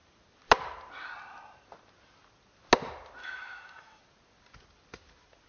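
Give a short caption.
Wooden baton striking the back of a hatchet wedged in wood on a chopping stump, batoning it to split the wood.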